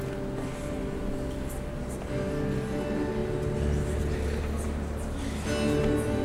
people celebrating mass on sunday. strange choir singing softly...